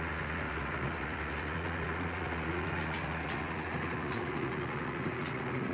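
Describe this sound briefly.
CLAAS Crop Tiger combine harvester running steadily while cutting soybean.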